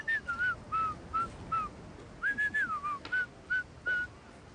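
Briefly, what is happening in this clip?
A tune whistled in short notes and slides, in three phrases with brief pauses between them.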